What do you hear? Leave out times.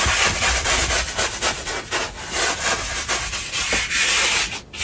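Stiff bristle brush scrubbing oil paint onto a canvas: fast scratchy strokes in three long runs, with two short pauses between them.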